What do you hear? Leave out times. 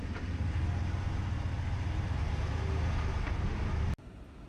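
2019 Ram Rebel pickup driving off-road.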